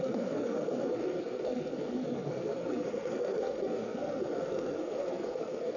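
Steady underwater bubbling and gurgling picked up by a submerged camera, air from the sea-walking helmets' air supply escaping into the water.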